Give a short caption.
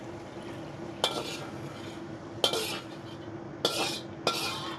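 Cooking utensils clinking and scraping against a pan during stir-frying.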